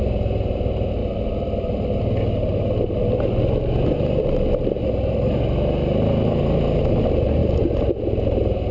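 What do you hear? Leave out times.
Suzuki V-Strom 650's V-twin engine running as the motorcycle rides a dirt trail, the engine note rising and falling a little with the throttle over a rough, noisy rumble.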